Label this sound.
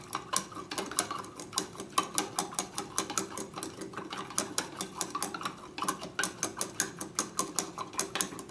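stirring rod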